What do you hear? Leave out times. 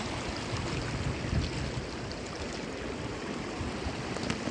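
Shallow river water running over stones and small cascades: a steady rushing, with a few faint knocks.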